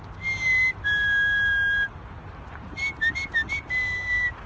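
A person whistling to call a dog back: a short high note, then a longer, slightly lower held note, and after a pause a run of quick short notes ending in another held note.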